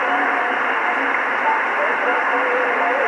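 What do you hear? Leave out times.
Shortwave broadcast on an Icom IC-R8500 communications receiver, tuned in upper-sideband mode: a faint voice speaking through steady hiss and band noise, the audio thin and muffled with no treble.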